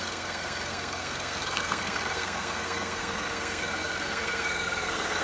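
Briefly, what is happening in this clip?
Mercedes M112 2.6-litre V6 engine just after starting.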